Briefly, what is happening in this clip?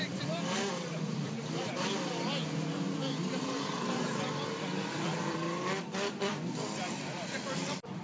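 Many banger-racing car engines revving hard at once, their pitches rising and falling over one another in a continuous din.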